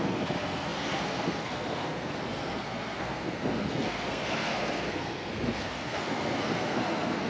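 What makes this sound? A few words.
surf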